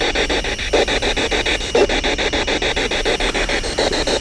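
Spirit box sweeping through radio stations: a loud stream of choppy static and radio fragments, chopped about ten times a second.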